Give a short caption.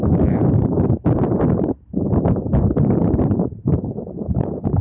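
Wind buffeting a phone microphone: loud, irregular rumbling gusts with many short knocks.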